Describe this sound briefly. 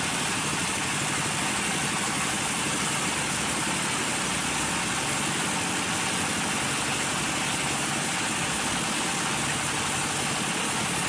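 Band sawmill blade cutting lengthwise through a large teak log, a loud, steady whirring of blade and machinery without pause.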